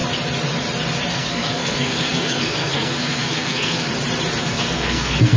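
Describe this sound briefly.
Mushrooms frying in oil in a hot frying pan.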